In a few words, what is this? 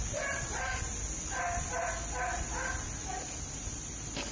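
animal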